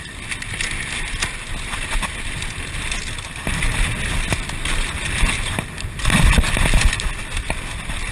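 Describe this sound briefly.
Mountain bike riding fast down a dirt trail, heard from a camera mounted on the bike: a rough, uneven rumble of tyres on dirt and wind on the microphone, broken by sharp knocks and rattles as the bike hits bumps.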